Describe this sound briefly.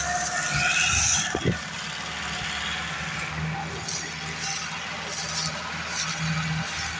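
Diesel farm tractor engine running under load with a steady low drone as it hauls a heavily loaded sugarcane trolley, its exhaust smoking black.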